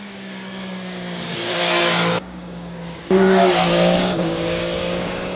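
MV Agusta Stradale 800's three-cylinder engine running under way at speed, its note growing louder over the first two seconds or so. The sound drops abruptly, then comes back loud about a second later and slowly eases off.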